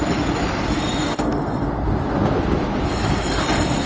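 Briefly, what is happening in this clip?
A WAG-9 electric locomotive hauling a long rake of open freight wagons past on a curve: a steady rumble of wheels on rail with high squealing from the wheels.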